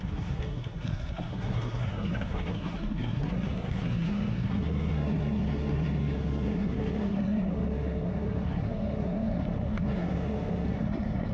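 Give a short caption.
Engine of an off-road vehicle running while driving along a dirt track, heard close from on board.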